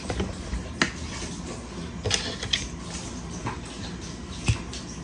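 Small, sharp clicks and taps from handling a rubber watch band, its metal loop and cardboard packaging, about five spread over a few seconds, over a steady low hum.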